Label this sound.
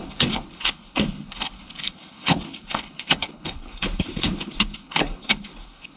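knife chopping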